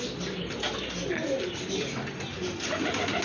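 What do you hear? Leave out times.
Several domestic pigeons cooing, their curving calls overlapping one after another.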